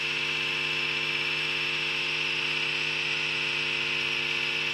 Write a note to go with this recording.
electric field captured with ElectroSluch3